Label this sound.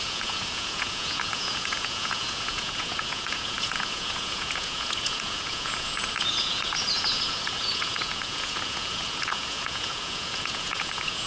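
rain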